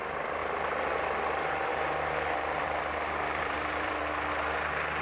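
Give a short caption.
Eurocopter EC145 twin-turbine helicopter coming in to land and running on the helipad: steady rotor beat with a high turbine whine.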